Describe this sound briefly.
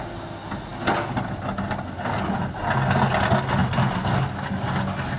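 Komatsu PC200 excavator's diesel engine running and revving up and down under hydraulic load, with repeated sharp knocks and clanks as the bucket works broken asphalt.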